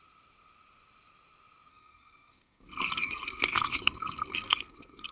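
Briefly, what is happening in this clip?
Scuba diver breathing through a regulator underwater.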